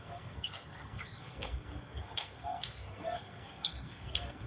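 A person eating with their hand, chewing with wet smacks and sharp mouth clicks. The loudest clicks come a little past two seconds in and just under three seconds in.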